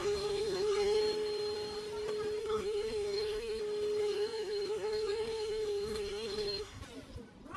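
A small electric motor running steadily, a constant hum over a hiss, which stops abruptly about seven seconds in.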